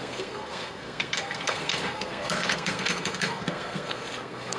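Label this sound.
clicking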